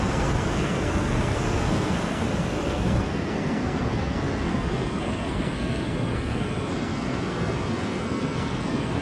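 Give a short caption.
Steady rushing of a waterfall pouring into the lake and churning the water below.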